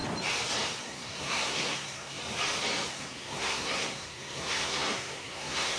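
Steam locomotive working slowly, its exhaust giving a hissing chuff of steam about once a second; a low rolling rumble of the train fades about half a second in as the beats begin.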